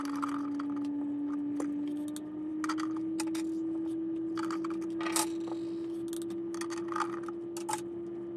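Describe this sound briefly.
Rough stones clicking and knocking against each other and against a glass tank's black board base as they are set in place one at a time, with some scraping.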